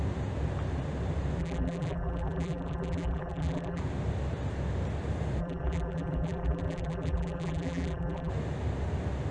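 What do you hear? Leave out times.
Steady rushing cockpit noise of an Airbus A320ceo taxiing at low speed, an even rumble that holds without change.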